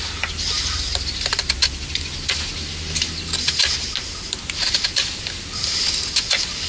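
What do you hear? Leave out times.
Swiza pocket knife whittling dry maple.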